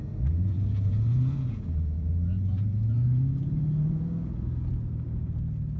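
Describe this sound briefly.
Lexus IS F's V8 with an X-Force cat-back exhaust, heard from inside the cabin: idling at the line.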